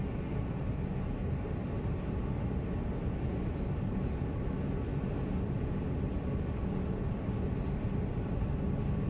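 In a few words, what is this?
car interior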